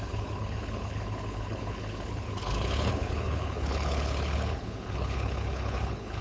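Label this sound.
tractor engine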